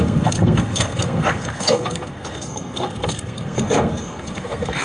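Irregular metallic clinks and knocks of hand tools at work on a car during a roadside repair, a handful of sharp clicks scattered over a few seconds.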